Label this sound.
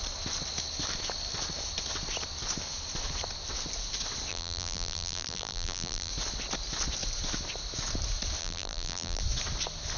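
footsteps, crickets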